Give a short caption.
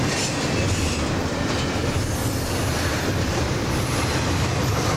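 Double-stack container freight train rolling past: steady clatter of wheels on the rails with some high wheel squeal.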